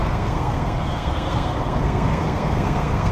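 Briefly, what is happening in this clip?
Motor scooter riding through city traffic: steady engine, road and wind noise with other traffic around it.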